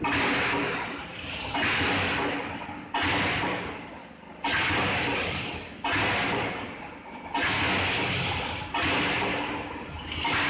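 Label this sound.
punching machine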